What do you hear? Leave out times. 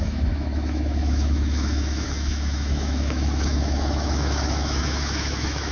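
Low wind rumble on the microphone, with the hiss of fat e-bike tyres rolling through tall dry grass that grows while the bike passes close.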